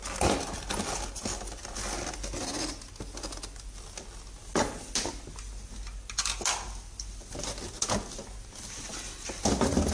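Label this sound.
packaging handling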